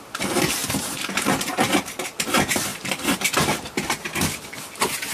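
Packing tape being ripped off a cardboard shipping box and the flaps pulled open by hand: an uneven run of sharp crackles and tearing sounds.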